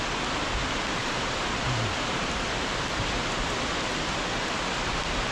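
Steady rush of a waterfall, an even hiss of falling water with no breaks.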